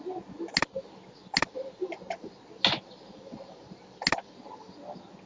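Computer mouse clicking: four short sharp clicks about a second apart, the third one softer.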